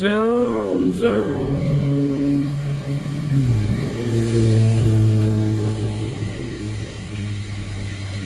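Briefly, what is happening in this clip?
Road vehicles driving past on a town street, their engine note swelling and fading as they pass.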